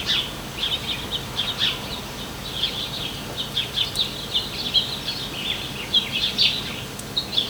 Soundscapes > Nature
Birds Feeding 1
Birds flying to and from feeder, chirping, wings flapping, insects buzzing. Distant propeller aircraft during last 2 to 3 minutes. Zoom H4N Pro, Neewer CM28 microphones. #6:40 bubbling from nearby fountain #8:35 distant propeller aircraft starts
bird, birds, birdsong, blackbird, chripping, doves, feeding, field-recording, flapping, nature, wings